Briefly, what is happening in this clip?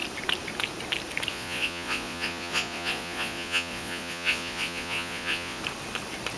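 Ragdoll cat lapping milk from a stainless steel bowl.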